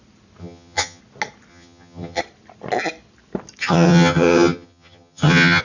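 A man swallowing water from a glass in a few quiet gulps, then letting out two loud burps about a second long each, with a second's gap between them.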